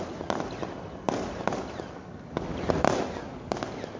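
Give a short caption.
Aerial fireworks display.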